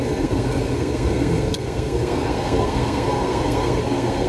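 Steady low machine hum, with a few faint light clicks.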